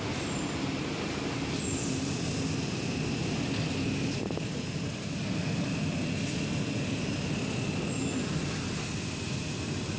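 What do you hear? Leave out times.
Toilet-paper converting and packaging machinery running continuously: a steady mechanical hum and rattle with a faint high whine and a few sharp clicks.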